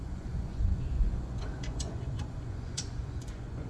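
A few sharp, irregularly spaced metallic clicks and ticks from hand tools working the rear brake caliper bolts.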